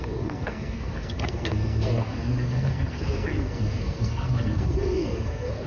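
Pigeons cooing, with the clicks of footsteps on a stone path and a low background hum.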